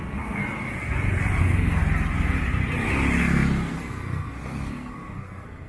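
A motor vehicle passing close by in the street: its engine grows louder from about half a second in, peaks for a couple of seconds, then fades away.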